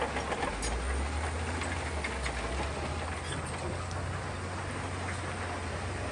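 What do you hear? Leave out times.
Diesel heavy earthmoving machinery running under load, with a dense rattling clatter over the engine.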